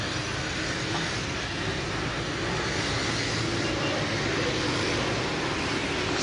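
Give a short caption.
Steady road traffic noise: cars and motorcycles running past.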